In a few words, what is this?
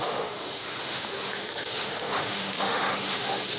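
breathing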